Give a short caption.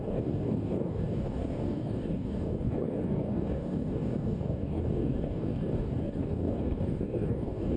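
Steady low wind rush buffeting the microphone of a camera on a bicycle moving at about 26 mph, with tyre noise on the pavement underneath.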